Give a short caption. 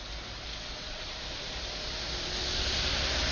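Heuliez GX327 city bus with a Euro 4 diesel engine and Voith automatic gearbox driving past on a wet road.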